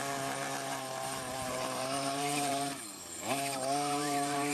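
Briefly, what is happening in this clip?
The 29cc two-stroke gas engine of a 1/5-scale Nutech Mega Beetle RC buggy, fitted with a Jetpro tuned pipe, revving up and easing off in bursts on high-speed passes.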